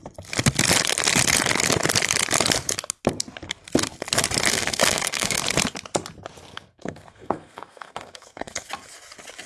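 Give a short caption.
Plastic and cellophane soap wrappers crinkling as hands handle wrapped bars of soap, in long stretches of crackling with brief lulls between them. Short clicks of hard soap bars knocking together come through the crinkling.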